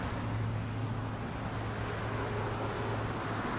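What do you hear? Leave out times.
Busy city street traffic: a steady low hum of running engines.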